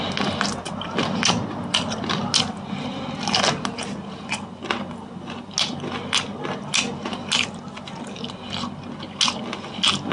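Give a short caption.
A person chewing crunchy food close to the microphone.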